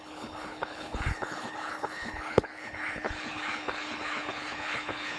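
Small electric air pump running steadily with a hum and air hiss as it inflates an inflatable boat through a hose, working only weakly and slowly. A sharp click about two and a half seconds in.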